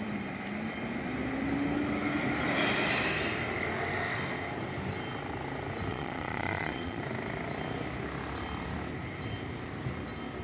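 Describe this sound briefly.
Level-crossing bell ringing over and over in a steady rhythm while the crossing's barrier arms lower and close.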